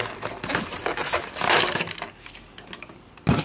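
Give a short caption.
Packaging crinkling and rustling as a cordless screwdriver is taken out of its box.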